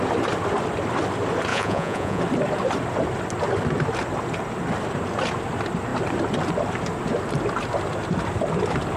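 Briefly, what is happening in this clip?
A large lake freighter passing close: a steady rushing wash of water along its hull, with wind on the microphone and frequent small crackles and splashes.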